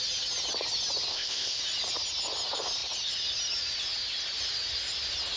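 Dense, continuous high-pitched twittering of a flock of red-billed queleas at a breeding colony, with a few short, louder, lower calls about half a second in and near the middle.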